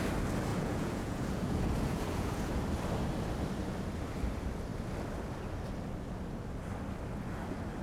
Whitby, UK - high tide ...
high tide ... lavaliers clipped to sandwich box ... bird calls from ... redshank ... rock pipit ... oystercatcher ... black-headed gull ... herring gull ...